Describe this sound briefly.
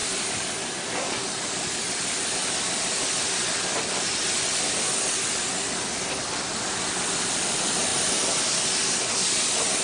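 Compressed-air gravity-feed spray gun hissing steadily as it atomizes red oxide primer.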